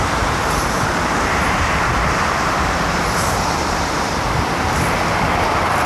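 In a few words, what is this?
wind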